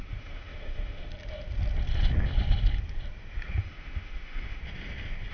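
Skis sliding over packed snow, a steady hiss under a low rumble of wind on the microphone.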